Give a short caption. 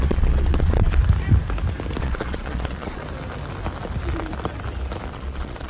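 Rain falling on wet paving.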